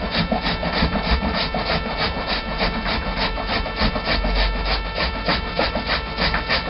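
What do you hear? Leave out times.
A carrot being scraped up and down a flat handheld metal grater in quick, even strokes.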